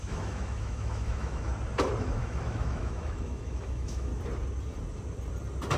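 Steady low rumble of an airliner cabin, with two sharp clicks or knocks, one about two seconds in and one near the end.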